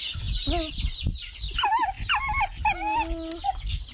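A dog giving short, wavering whining calls from about two seconds in, ending on a longer held tone, while hens cluck in the background.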